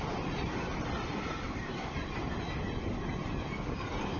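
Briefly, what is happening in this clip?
Freight train of empty double-deck car-carrier wagons passing over a level crossing, wheels running on the rails.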